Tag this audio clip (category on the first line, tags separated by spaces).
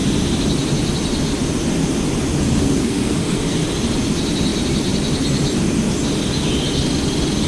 Soundscapes > Nature
Dendrophone soundscape natural-soundscape nature weather-data field-recording artistic-intervention sound-installation raspberry-pi data-to-sound modified-soundscape phenological-recording alice-holt-forest